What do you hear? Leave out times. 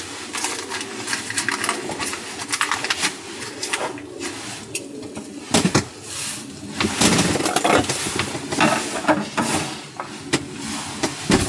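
Cookware and tableware being handled on a wooden table: scattered knocks, clinks and rubbing as a bamboo steamer, its lid and a plate are moved and set down.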